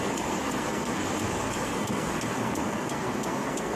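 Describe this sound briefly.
Steady hiss of heavy rain and road noise heard inside a car's cabin, with an even, quick ticking running through it.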